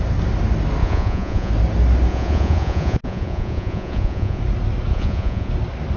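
City street traffic: cars passing on the road, with a low rumble that swells about two seconds in. The sound drops out for an instant just before four seconds, then the traffic carries on.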